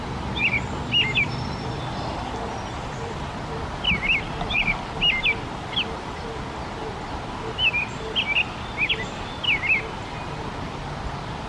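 American robin singing: three short runs of quick high chirping notes, a few seconds apart, over a steady low background hiss.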